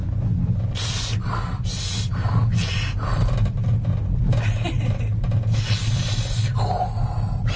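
A child chewing a crunchy snack close by, in short irregular bursts of crunching. Under it runs the steady low rumble of the moving gondola cabin.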